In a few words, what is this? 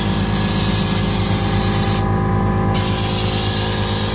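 tyre inflator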